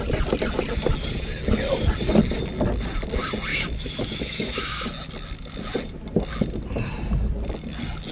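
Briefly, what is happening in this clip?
Water slapping against a kayak hull and its outrigger floats, with a rapid run of clicks from a fishing reel as a fish is fought on a bent rod.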